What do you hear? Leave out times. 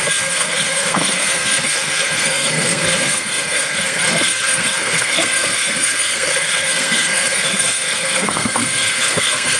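Kaman K-1200 K-MAX helicopter running on the ground during start-up, its turboshaft engine giving a steady whine over an even rhythmic beat from the intermeshing rotors.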